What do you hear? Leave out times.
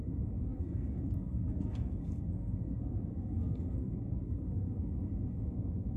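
Steady low rumble inside a vehicle's cabin, with faint chewing and a few light clicks as a mouthful of cheese fries is eaten off a plastic fork.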